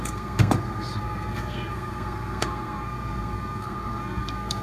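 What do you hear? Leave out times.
Small clicks and taps of hand tools and plastic parts being worked on an RC crawler chassis, over a steady electrical hum.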